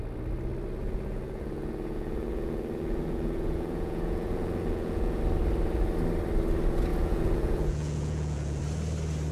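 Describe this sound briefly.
Jeep Cherokee XJ engine revving under load as the Jeep drives through deep mud, the revs rising and falling, with mud and water splashing off the tyres and underside.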